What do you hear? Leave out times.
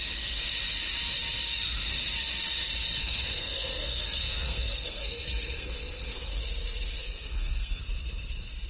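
Zip-line trolley pulleys rolling along the steel cable.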